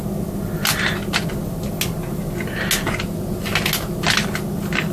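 Irregular light clicks and taps as cut carrot pieces are picked up off a wooden table and dropped into zip-lock plastic bags, over a steady low hum.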